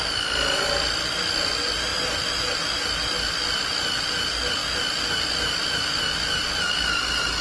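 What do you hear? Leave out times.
Cordless drill with a scrubbing pad attachment running steadily, its motor whining at a high, fairly even pitch as the spinning pad scrubs the painted fiberglass body of a 1979 Corvette.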